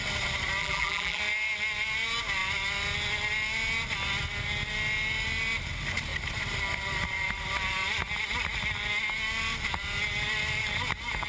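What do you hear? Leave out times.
TM K9c 125cc two-stroke shifter kart engine heard onboard at racing speed. It revs up and down over and over, its pitch climbing and dropping as the driver works through the gears, with a few brief dips where the engine note falls away.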